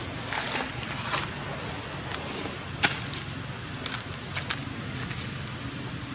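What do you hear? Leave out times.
Steady low wind rumble on the microphone, with scattered rustles and clicks of dry leaves as a young macaque forages among them.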